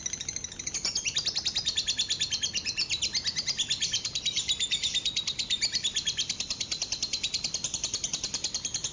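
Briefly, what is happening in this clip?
Lovebird giving a long, very rapid chattering trill (ngekek).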